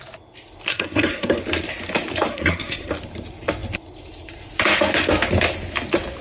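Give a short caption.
A slab of compacted Comet cleanser powder crushed and crumbled by hand.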